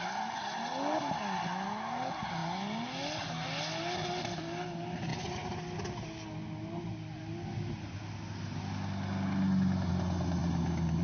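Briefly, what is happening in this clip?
Drift car sliding through a corner with its tyres squealing.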